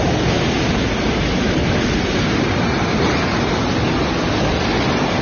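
8 ft rotary veneer lathe line running, peeling a log into a continuous veneer sheet: a loud, steady rushing noise.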